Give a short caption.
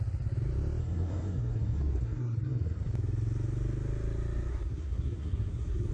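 Kawasaki Dominar 400's single-cylinder engine running through an aftermarket muffler as the motorcycle is ridden, a deep, bassy exhaust note.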